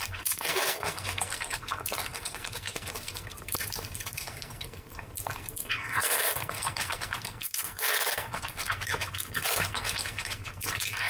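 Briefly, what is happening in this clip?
Close-miked eating: noodles slurped in with chopsticks and chewed wetly, a steady run of smacking mouth clicks broken by several louder slurps.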